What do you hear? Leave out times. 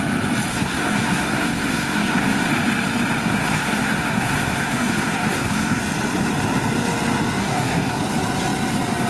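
Heavy farm vehicle engine and machinery running steadily.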